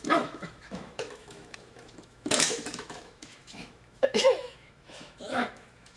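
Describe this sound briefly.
An eight-week-old puppy barking at an empty plastic water bottle.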